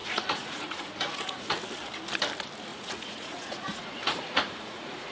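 Irregular sharp clacks and knocks of kitchen utensils at work during handmade fish cake preparation, over a steady background hiss and faint voices.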